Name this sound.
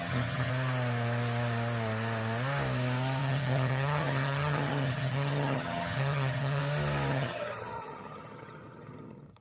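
chainsaw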